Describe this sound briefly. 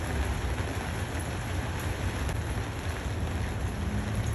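Steady rain falling, an even hiss with faint scattered drip ticks over a low rumble.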